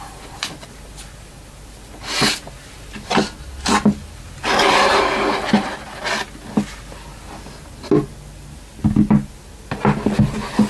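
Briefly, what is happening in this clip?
Cotton-gloved hands handling and opening a rigid cardboard Asus ROG Phone 5S Pro box: soft rubbing and sliding on the box, broken by irregular taps and knocks as its halves are opened and set down.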